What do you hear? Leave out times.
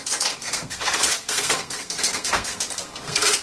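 Mechanical adding machine clattering as its keys are punched over and over, a fast, dense run of clacks and clicks with no break.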